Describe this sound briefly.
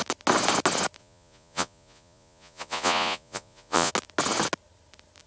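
Helicopter intercom audio cutting in and out.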